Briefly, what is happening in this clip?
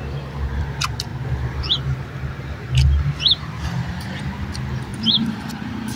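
A small bird chirping outdoors.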